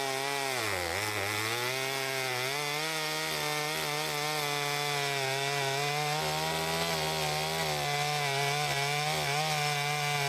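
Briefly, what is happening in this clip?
Two-stroke chainsaw cutting into a hollow, rotten tree trunk, its engine held at high revs in the cut.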